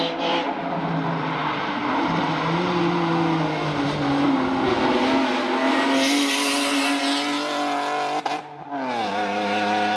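Honda Odyssey race minivan's V6 engine pulling hard uphill as it approaches and passes, its note rising and falling with the throttle and shifts. A burst of tyre noise on the wet road as it goes through the bend about five and a half seconds in, and the pitch drops away near the end.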